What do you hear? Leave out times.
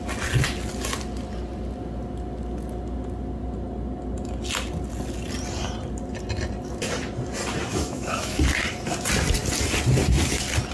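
Hand-handling noises from spinning a paint-covered, plastic-wrapped base on a turntable.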